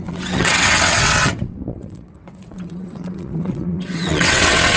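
Flex 24V compact impact driver driving lap screws into corrugated sheet-metal roofing: two bursts of rapid hammering, each about a second long, the second a little longer, with quieter handling between them.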